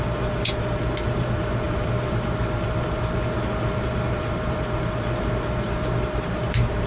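Sharp clicks from a Waltham pocket watch's crown and stem being worked by hand: two close together about half a second in, and a louder one near the end.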